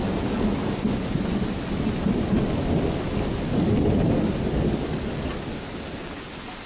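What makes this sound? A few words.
rumble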